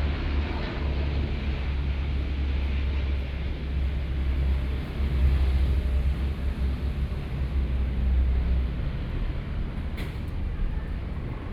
永盛公園, 三重區, New Taipei City - In the park
New Taipei City, Taiwan, 4 November 2012